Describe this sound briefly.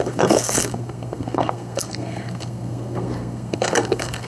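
Thin plastic water bottle crinkling and crackling in the hands as it is handled and drunk from: an irregular run of sharp crackles and clicks.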